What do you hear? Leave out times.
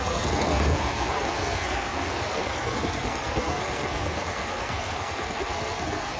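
Live-steam model train (an Aster B1 locomotive with its coaches) running on a garden railway.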